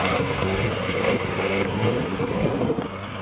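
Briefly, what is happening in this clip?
A small fishing boat's engine runs steadily as it passes close by, over a constant rush of background noise.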